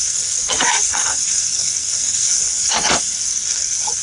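Chopped onions sizzling in butter on a flat tawa griddle as they soften, with a metal spatula scraping and stirring across the pan several times; the loudest scrape comes about three seconds in.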